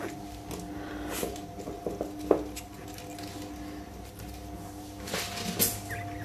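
Soft rustling and scattered light knocks of a chihuahua puppy moving about on a fleece blanket in its pet bed, with one sharper knock nearly two and a half seconds in, over a faint steady hum.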